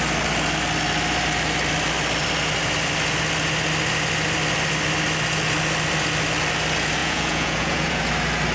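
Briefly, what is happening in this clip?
Cummins QSB5-G7 four-cylinder diesel engine of a Doosan G70 62 kW generator set running steadily at its 1800 rpm governed speed, with no load on the generator.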